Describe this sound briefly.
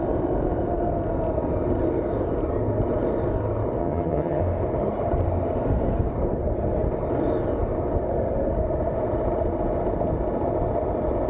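A motor vehicle travelling along a highway: steady engine and tyre-on-road noise, with the engine pitch slowly rising and falling.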